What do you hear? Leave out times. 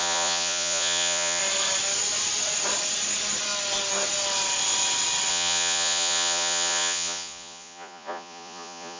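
Electric jigsaw cutting a curve through a wooden board: a steady motor whine over the rasp of the reciprocating blade.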